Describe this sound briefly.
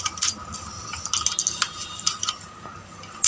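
Metal hand beater whisking cream in a stainless steel bowl: faint, irregular ticks and clicks of the whisk against the bowl.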